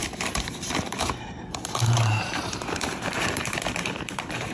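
Plastic bag of shredded sharp cheddar crinkling and rustling as it is handled and shaken out over a pan of macaroni, with a steady run of small crackly clicks.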